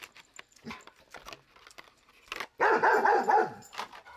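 A dog barking in a quick run of several loud barks about three seconds in. Before it, faint crinkles and clicks of a plastic blister pack being handled.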